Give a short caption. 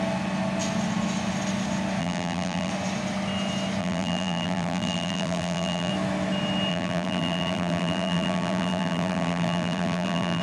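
Diesel engines of a self-propelled forage harvester and a tractor hauling a silage trailer running steadily.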